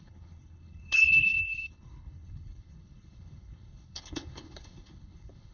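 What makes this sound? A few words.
bell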